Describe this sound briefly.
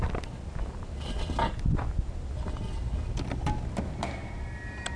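Handling knocks and rustle from a handheld camera.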